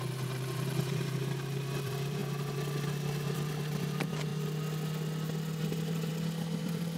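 Steady low motor-like hum whose pitch slowly rises, with a couple of faint clicks.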